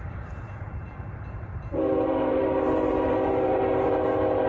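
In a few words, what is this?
train horn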